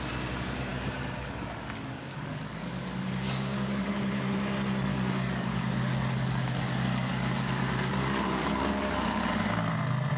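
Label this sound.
car engine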